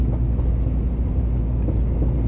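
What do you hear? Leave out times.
Heavy truck's diesel engine and road noise heard from inside the cab while cruising: a continuous low rumble with a steady hum and a few brief sharp clicks or rattles.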